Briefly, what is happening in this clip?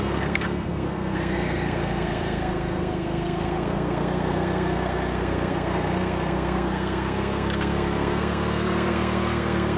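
Go-kart running at speed around the track, recorded from on board, its engine note rising and falling through the laps.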